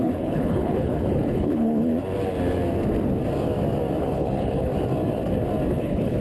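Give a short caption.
Yamaha YZ250 single-cylinder two-stroke motocross engine, heard on board while ridden hard: the revs climb and fall again and again as the rider accelerates through the gears and rolls off.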